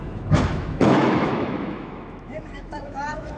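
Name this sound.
gunfire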